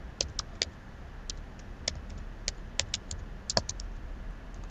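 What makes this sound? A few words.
keyboard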